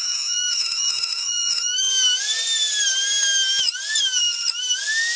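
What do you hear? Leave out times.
Compact trim router running at high speed with a steady, high whine.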